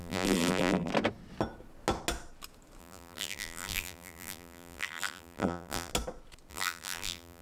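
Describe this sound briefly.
Kitchen handling sounds: clicks and knocks of eggs and containers being handled and eggs cracked.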